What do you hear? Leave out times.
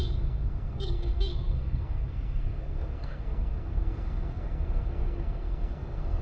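Motorcycle riding through traffic: a heavy, steady wind rumble on the camera microphone over engine and road noise.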